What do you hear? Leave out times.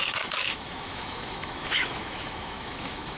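Rainforest insects buzzing steadily, high-pitched.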